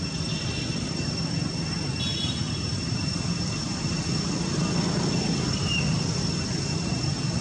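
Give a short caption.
Steady outdoor background drone with a constant high-pitched whine, broken by a few brief high chirps.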